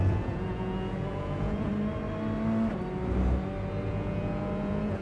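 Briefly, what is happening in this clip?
Ferrari 488 race car's twin-turbocharged V8 at racing speed, heard from the cockpit.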